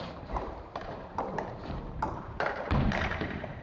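Irregular sharp taps of a table tennis ball bouncing as a player gets ready to serve, with a louder thud about three seconds in.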